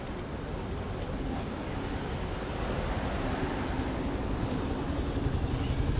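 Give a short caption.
Street traffic: a motor vehicle passing close by.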